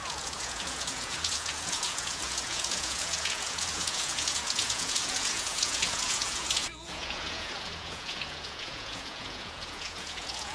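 Rain falling steadily, with many individual drops pattering close by. The sound dips for a moment about seven seconds in and comes back with less hiss.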